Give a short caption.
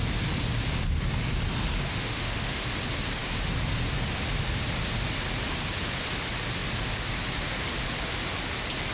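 Heavy thunderstorm rain pouring steadily.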